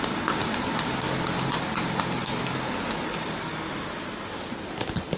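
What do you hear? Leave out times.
Fingertips working over a man's skin and hair during a head massage, close to a wrist-worn microphone.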